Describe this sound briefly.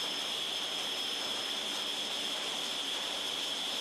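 Pilfer-proof cap making machinery, with its conveyor and elevator switched on, running: a loud, steady whirring noise with a high whine.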